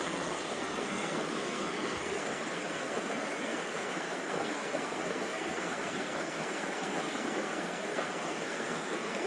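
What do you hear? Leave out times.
Steady rush of a shallow creek running over rocks.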